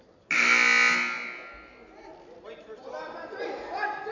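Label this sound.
scoreboard horn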